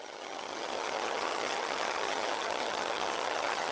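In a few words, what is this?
river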